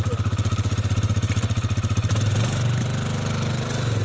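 Quad bike (ATV) engine running under load in wet mud, its wheels churning. About two seconds in, the engine note changes from an even pulsing chug to a steadier, slightly higher tone.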